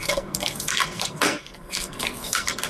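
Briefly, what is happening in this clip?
Trading cards being handled and slid against each other on a table.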